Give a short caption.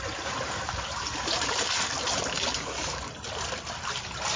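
Sea water lapping and sloshing against the side of an outrigger fishing boat's hull, with irregular small slaps and splashes.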